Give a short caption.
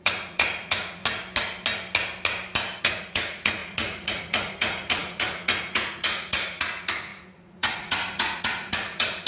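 Hand hammer striking a sheet-metal rocker-panel patch over a T-dolly clamped in a bench vise.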